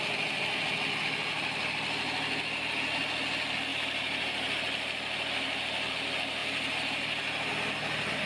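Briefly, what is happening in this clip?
Cummins 6BT inline-six turbo diesel of a generator set running steadily, with its belt-driven radiator fan turning on a newly fitted belt.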